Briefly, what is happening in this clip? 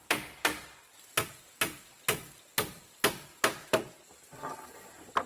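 Hammer nailing rough-sawn wooden planks to a frame.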